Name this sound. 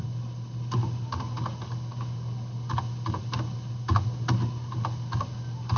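computer keyboard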